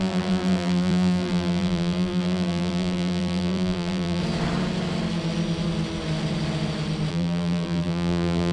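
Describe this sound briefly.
Armattan FPV quadcopter's electric motors and propellers, heard close up from the aircraft's own onboard camera, buzzing steadily in flight. The pitch wavers up and down as the throttle changes.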